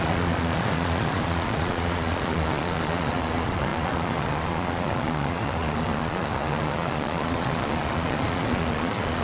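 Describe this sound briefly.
Steady outdoor city din, the wash of road traffic around an elevated rail station.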